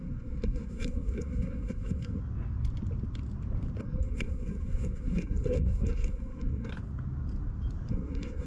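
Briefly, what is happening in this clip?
A clamshell vent and its screws being handled and fitted against a boat's cabin side: irregular small clicks, taps and scrapes of the hardware being worked into place by hand.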